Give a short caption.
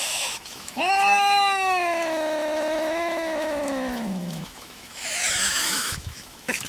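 Female cat yowling while being mated.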